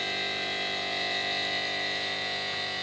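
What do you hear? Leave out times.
The water-cooled circular blade of a CNC five-axis stone bridge saw cutting through a stone slab: a loud, steady, high-pitched whine with several constant tones.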